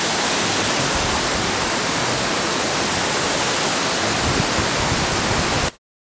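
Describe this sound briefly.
Steady rush of water pouring over an old mill dam spillway.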